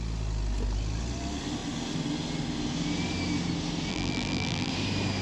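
Pickup truck engine running as the truck drives and turns; the engine note shifts upward about a second in.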